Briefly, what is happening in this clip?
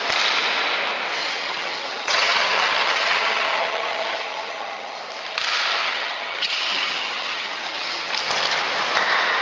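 Ice rink ambience: indistinct voices echoing around the arena.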